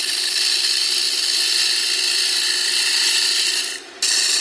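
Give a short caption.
Lathe chisel cutting the face of a walnut plate spinning on a wood lathe.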